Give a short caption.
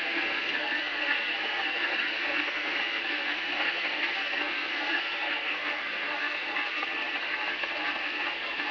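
Metal lathe running steadily with its motor and gear whine as the chuck spins.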